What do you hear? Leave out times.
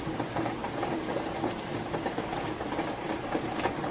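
Steady rain falling, a dense, even pattering of drops with no thunder.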